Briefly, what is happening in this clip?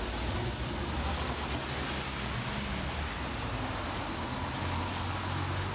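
Street traffic noise.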